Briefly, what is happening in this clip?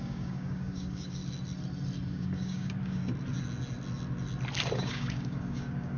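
Boat motor running with a steady low hum.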